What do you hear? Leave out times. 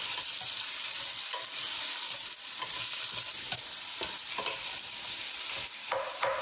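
Sliced onions sizzling steadily in hot oil in a stainless steel pot as they are browned.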